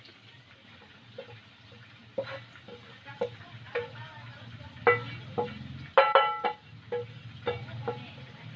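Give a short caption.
Spatula stirring a shredded-vegetable filling in a frying pan with a light sizzle.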